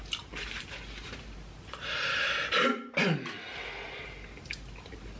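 A man's throat-clearing cough: a drawn-in breath, then two loud quick bursts falling in pitch about two and a half seconds in.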